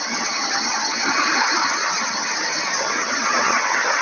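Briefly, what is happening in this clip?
Forest ambience: a steady high-pitched insect buzz.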